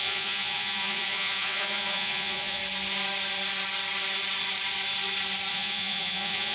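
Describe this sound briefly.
Small scale RC helicopter in flight, hovering with a steady rotor buzz and a high motor whine.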